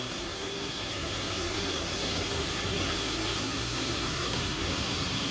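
iRobot Roomba 900-series robot vacuum running as it drives across a tile floor toward its dock, a steady motor whir that grows a little louder after about a second.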